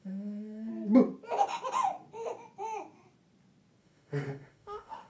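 A baby laughing in loud, choppy bursts during a peekaboo game. The laughter comes right after a held voice sound in the first second, and a second, shorter round of giggles comes near the end.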